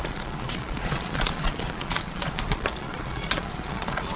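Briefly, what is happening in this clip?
Typing on a Microsoft Surface Laptop 4's keyboard: a quick, irregular run of faint key clicks. The keys are soft and not clicky.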